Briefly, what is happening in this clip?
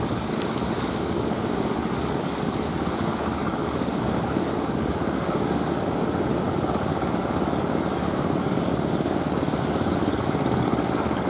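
A wooden fishing boat's engine running steadily, growing gradually louder as the boat comes closer.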